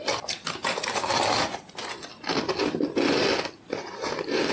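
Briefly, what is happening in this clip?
Close-up crunching of a person biting and chewing frozen frost and ice chunks: clusters of crisp, brittle crunches, bite after bite, with short pauses between.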